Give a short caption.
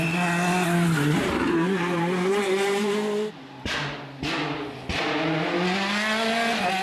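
Turbocharged R5 rally cars at full throttle, their engines revving up and dropping in pitch as they shift gears.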